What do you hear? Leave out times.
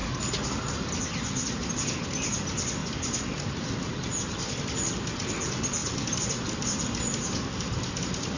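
Hummingbirds chipping at a nectar feeder: many short, high chips in quick, irregular runs.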